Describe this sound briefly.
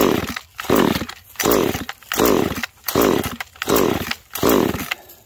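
Neo-Tec 2500 top-handle two-stroke chainsaw being pull-started: eight quick rope pulls in a row, each a short whir that falls in pitch as the engine turns over. It never fires; the saw will not start.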